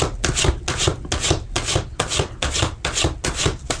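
A deck of tarot cards being shuffled by hand: a quick, even run of card slaps, about five a second.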